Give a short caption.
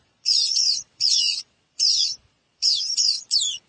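Songbird nestlings begging from a ground nest.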